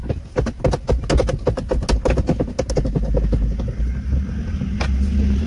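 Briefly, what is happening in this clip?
Screwdriver turning screws out of the plastic centre console trim: a run of quick, irregular clicks and ticks.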